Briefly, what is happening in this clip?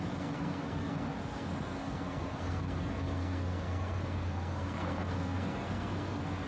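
Diesel engines of a Cat and a Volvo tracked excavator working, a steady low drone.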